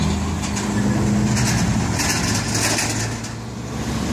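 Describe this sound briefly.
Road traffic with heavy trucks.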